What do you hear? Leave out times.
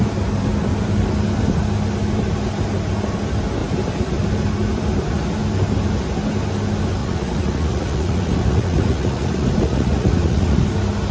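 Motorboat engine running steadily underway, a constant drone with wind noise buffeting the microphone.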